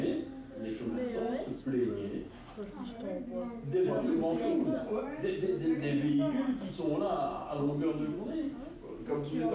Seraing, Belgique - Police school
A time between two courses, policemen are talking about their job.
Seraing, Belgium, 24 November 2015, 12:30